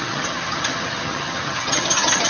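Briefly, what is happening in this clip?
A utensil clinking against a glass as egg and parmesan are beaten together for carbonara.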